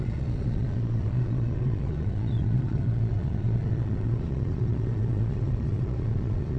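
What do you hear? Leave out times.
Combine harvester running steadily, heard from inside the cab while its unloading auger empties the grain tank: a constant low drone with a strong steady hum under it.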